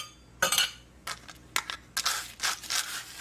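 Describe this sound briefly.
Black beans being spooned from a wire-mesh strainer into a glass mason jar: a string of sharp clinks and scrapes of the spoon on the mesh and of beans dropping into the glass.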